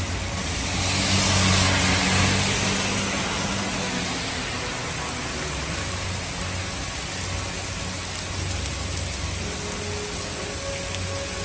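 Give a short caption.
Heavy rain falling steadily on a street.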